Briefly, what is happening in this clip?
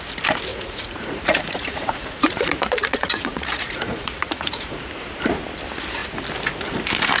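Hands rubbing skinned water snakes with coarse salt in a woven bamboo basket: a gritty crunching and crackling of salt grains. Only scattered small clicks come first.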